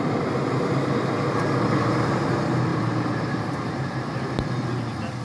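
Lifted Toyota Tacoma pickup's engine running at a low, steady crawl as the truck climbs a dirt mound, a continuous low drone. There is one sharp knock about four and a half seconds in.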